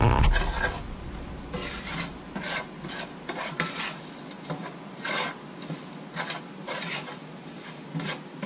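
A spatula scraping and stirring minced onions around a nonstick frying pan, in irregular short strokes. A brief loud bump opens it.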